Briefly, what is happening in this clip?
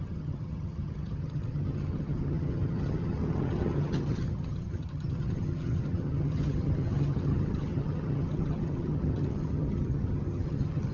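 Minibus engine idling with a steady low hum.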